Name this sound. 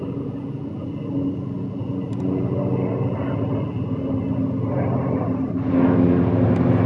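propeller aircraft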